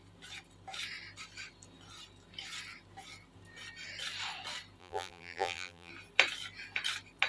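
Wire whisk stirring a thick, floury cake batter in a plastic bowl: faint scraping and rubbing, with light clicks of the whisk against the bowl that come more often in the second half.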